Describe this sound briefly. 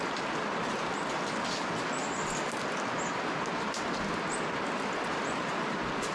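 Squirrel eating from a dish of birdseed: scattered small sharp clicks and cracks of seeds being handled and bitten. Behind them is a steady rushing outdoor hiss, with a few faint high bird chirps.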